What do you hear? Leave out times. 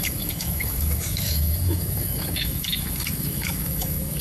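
A person eating soup: chewing with short, sharp mouth and spoon clicks scattered throughout, over a low steady rumble.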